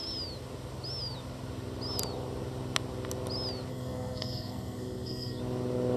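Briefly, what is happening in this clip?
Black-headed gull fledgling begging.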